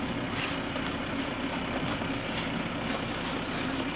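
A vehicle engine idling steadily, with a few faint clicks.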